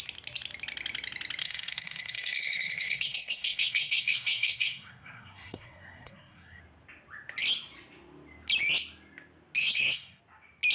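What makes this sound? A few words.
lovebird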